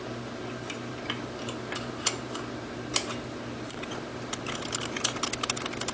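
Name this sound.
wrench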